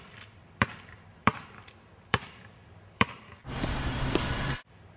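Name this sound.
basketball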